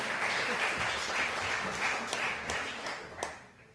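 Audience applause in a lecture hall, many hands clapping at once, dying away in the last second.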